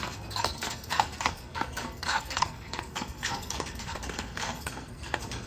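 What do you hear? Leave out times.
A carriage horse's hooves clip-clopping on an asphalt street as it walks past at a steady pace.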